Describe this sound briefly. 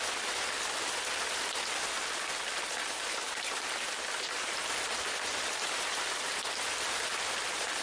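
Steady rain falling on a hard surface.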